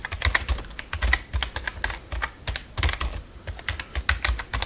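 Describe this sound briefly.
Fast typing on a computer keyboard: rapid, irregular key clicks with a few brief pauses.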